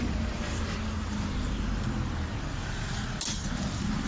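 Low, steady outdoor rumble with a single sharp click about three and a half seconds in.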